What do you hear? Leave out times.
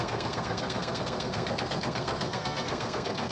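Twisted Colossus roller coaster train running along its track: a loud, dense, rapid rattle.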